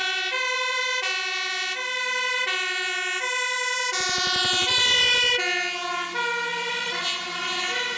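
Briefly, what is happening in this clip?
Fire engine's two-tone siren alternating steadily between a high and a low pitch as the truck approaches.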